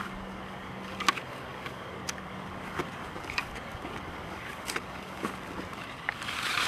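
Dry cornstalks and leaves crackling and snapping as someone pushes through them on foot, with scattered sharp snaps and a louder rustling near the end.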